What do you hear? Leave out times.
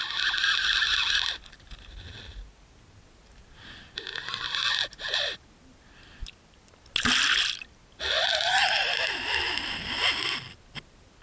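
Water and line noise picked up inside a Water Wolf underwater camera housing as it is drawn through the water on a fishing line: irregular rushing and scraping swells.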